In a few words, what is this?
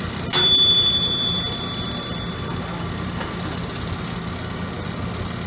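oven timer bell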